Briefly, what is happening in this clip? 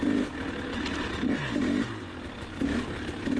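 KTM 250 dirt bike engine, heard from on the bike, revving up and falling back over and over as the throttle is worked through tight singletrack turns, with short knocks from the bike over rough ground.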